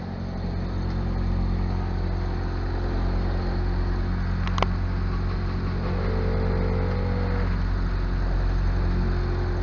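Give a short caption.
A sailing yacht's inboard engine running steadily with a low, even drone: the boat is motoring through a windless calm with its sails slack.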